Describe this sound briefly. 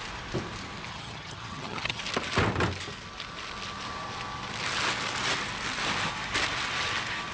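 Plastic shrink wrap crinkling and tearing as it is pulled off a pallet of bottled smoothies.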